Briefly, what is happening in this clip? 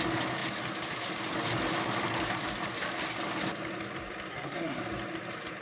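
Engine-driven hammer mill running steadily while grinding dry seed pods, a constant machine hum with rapid clicking and rattling of the pods being smashed.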